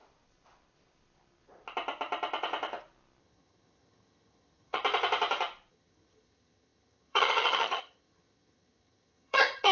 Tokae lizard under a wardrobe in our house - minidisc recorder with sony ECM907 microphone. location on the map is approximative.